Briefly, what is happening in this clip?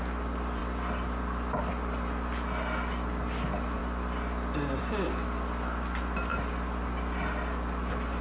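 Silicone spatula folding egg whites into cake batter in a glass mixing bowl: light scrapes and scattered taps against the glass, over a steady low hum.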